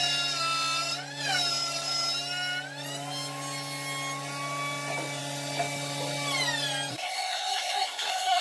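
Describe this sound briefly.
Table-mounted wood router cutting a groove along a wooden beam as it is pushed across the bit. The motor whine runs loud throughout, its pitch dipping again and again as the bit bites into the wood and rising as it frees up.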